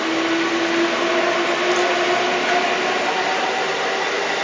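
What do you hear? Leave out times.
ICF-built electric multiple unit (EMU) local train pulling through a station, its traction motors whining with a slowly rising pitch as it gathers speed over the rush of wheels on rail.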